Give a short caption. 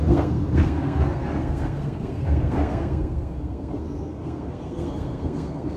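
Kawasaki R62 subway car running on the rails, a steady rumble with a series of clicks over rail joints.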